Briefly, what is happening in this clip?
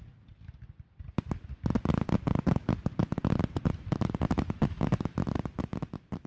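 Fireworks going off: a low rumble with a few sharp bangs.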